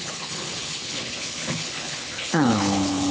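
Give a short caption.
A dachshund licking a nonstick frying pan.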